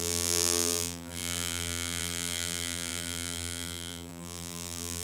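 A person breathing heavily close to a microphone: one breath of about a second, then a longer one of about three seconds, then a fainter breath near the end.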